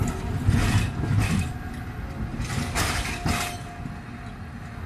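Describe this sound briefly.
Hakodate City Tram 3000-series streetcar passing through a curved track junction.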